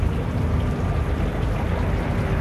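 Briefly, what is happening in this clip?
Semi-truck's diesel engine running steadily as the tractor-trailer backs slowly.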